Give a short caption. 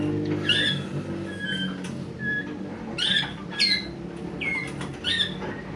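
Malinois (Waterslager) canaries calling.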